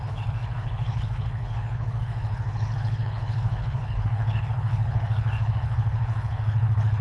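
A low engine drone with a rapid pulse grows gradually louder, peaking near the end before easing off. Small birds chirp faintly a few times over it.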